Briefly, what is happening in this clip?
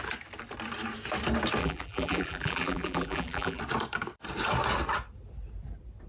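Cardboard box and plastic packaging being handled while a gaming mouse is taken out: irregular rustling, clicking and tapping.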